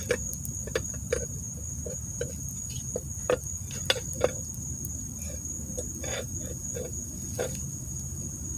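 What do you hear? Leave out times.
Wood campfire crackling.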